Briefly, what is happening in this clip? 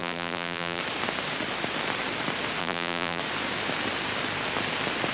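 Steady hiss with scattered faint clicks and pops and a faint low hum: the background noise of an old film soundtrack.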